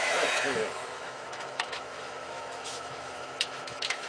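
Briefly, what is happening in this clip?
A corded handheld electric tool runs steadily with a blowing hiss and a thin high whine.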